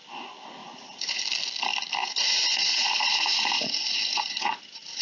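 Dry rice grains pouring from a glass measuring cup into a cardboard paper towel tube lined with aluminium foil spirals, making a steady hiss with fine crackle. It starts about a second in and fades out near the end.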